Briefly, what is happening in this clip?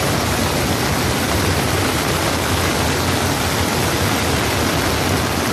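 Steady, unbroken rushing hiss of heavy rain and floodwater flowing over a railway line.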